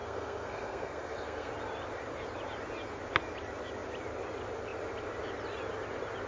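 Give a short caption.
Outdoor ambience: a steady background hiss with birds calling, including chirps and bursts of rapid trilling, and a few sharp clicks.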